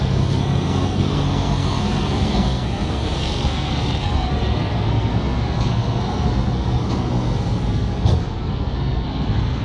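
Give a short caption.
Volvo crawler excavator's diesel engine running steadily, a low continuous drone.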